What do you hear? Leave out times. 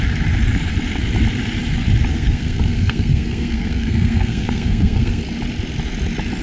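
Wind buffeting the microphone of a camera riding along on a mountain bike.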